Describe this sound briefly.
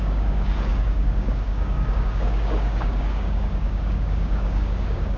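Tour boat's motor running steadily with a low hum, with water washing against the hull and wind buffeting the microphone.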